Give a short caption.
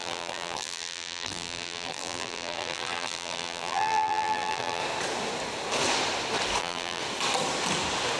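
Hockey play on a dry indoor rink: a steady echoing din broken by many sharp clacks and knocks of sticks and hits against the boards.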